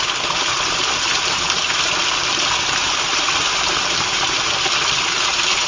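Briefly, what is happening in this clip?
A shallow, rocky mountain stream with a small cascade, water rushing and splashing over stones in a steady hiss.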